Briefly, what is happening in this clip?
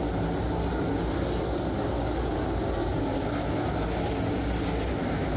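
Field of dirt late model race cars with V8 engines running around a dirt oval, a loud steady drone that never lets up.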